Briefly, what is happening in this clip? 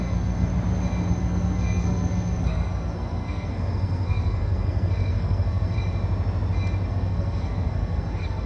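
Diesel-electric freight locomotive drawing slowly closer, its engine a steady low rumble that grows louder.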